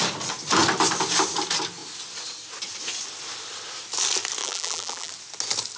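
Dry straw and nesting material rustling and crinkling in irregular bursts as a person handles it and kneels down in it.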